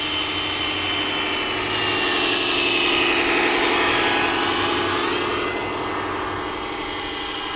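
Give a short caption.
Engine-like running sound of a radio-controlled Peterbilt semi truck.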